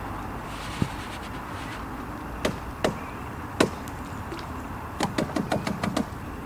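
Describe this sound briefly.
Sharp clicks and knocks from a long fishing pole and its tackle being handled: a few single knocks.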